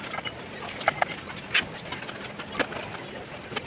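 Mason's steel trowel tapping and scraping on bricks and mortar while setting a course of a brick wall: a few short sharp taps, two in quick succession about a second in, over a steady low hum.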